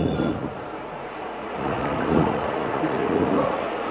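Indistinct, muffled voices in a hall, with a short spoken 'thank you' at the start.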